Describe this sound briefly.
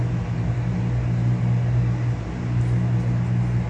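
Steady low machine hum, slowly rising and falling in level.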